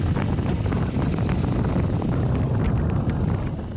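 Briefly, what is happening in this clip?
Motorcycle running at riding speed, with heavy wind buffeting on the microphone.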